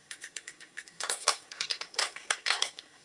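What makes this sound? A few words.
hard drive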